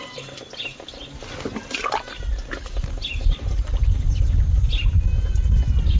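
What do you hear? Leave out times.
Short scattered animal or bird calls.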